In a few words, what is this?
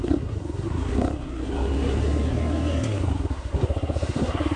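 motorcycle engine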